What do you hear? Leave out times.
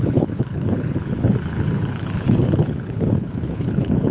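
Motorbike running steadily along a road, with wind buffeting the phone's microphone in a rough, fluttering rumble.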